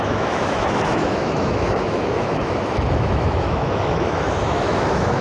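Steady wash of sea waves with wind buffeting the microphone, the low wind rumble growing stronger about halfway through.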